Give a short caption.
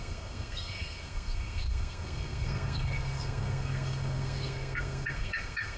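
Wild turkey calling.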